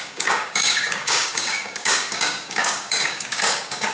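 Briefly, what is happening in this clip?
Hydraulic floor jack being pumped by hand.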